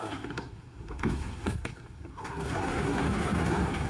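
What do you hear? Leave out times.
A box truck's rear roll-up door being opened: a few clanks from the latch and handle.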